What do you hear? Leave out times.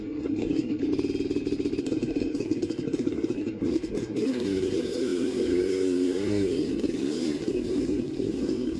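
Dirt bike engine revving hard under load on a steep, loose hill climb, the revs rising and falling as the rear wheel hunts for traction.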